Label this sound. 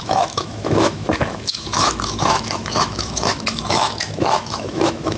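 chewing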